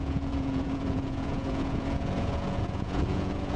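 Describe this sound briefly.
A Porsche 911 GT3's naturally aspirated flat-six engine, heard from inside the cabin, running hard in fourth gear on track. Its note climbs under acceleration and falls away several times as the car slows for corners.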